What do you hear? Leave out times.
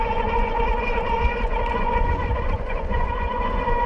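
A 48-volt, 350-watt geared rear hub motor whining under pedal assist at speed.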